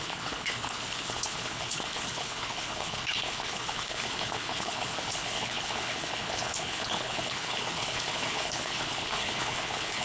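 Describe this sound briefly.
Spinach pakora patties of gram-flour batter frying in hot oil: a faint, steady bubbling sizzle with many small crackles and a few sharper pops.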